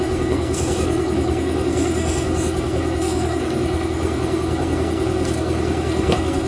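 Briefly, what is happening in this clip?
Air compressor running with a steady drone, with a few faint light clicks of hand work.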